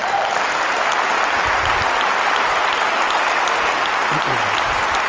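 Large audience in a packed hall applauding steadily, many hands clapping at once.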